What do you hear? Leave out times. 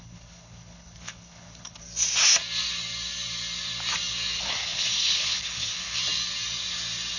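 Air chuck on a tire valve stem, fed from an air tank.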